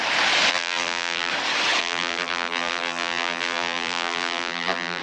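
Open sea washing around a boat, a steady hiss of water with wind on the microphone, and a single light knock about four and a half seconds in.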